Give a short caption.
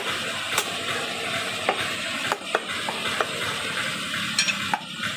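Butcher's cleaver chopping lamb intestines on a wooden log block.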